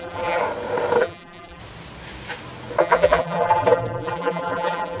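Quadcopter's aftermarket landing skids scraping on a wooden tabletop as the drone is turned by hand, twice, with a squeaky, tonal rub. A few light knocks start the second turn.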